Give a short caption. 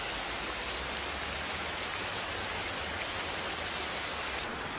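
Steady rain falling, an even hiss of rain with a fine patter of drops.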